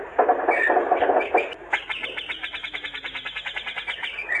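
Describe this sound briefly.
Male grey-cheeked bulbul (cucak jenggot) singing in a fast, rattling chatter of rapidly repeated notes.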